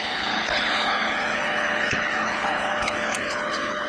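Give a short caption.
Log being forced through the wedge of a homemade firewood splitter.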